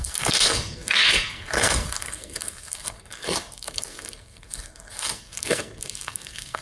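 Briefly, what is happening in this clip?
White glossy slime mixed with small foam beads being kneaded, pressed and stretched by hand: dense crackling and squishing as the beads pop and the slime pulls apart.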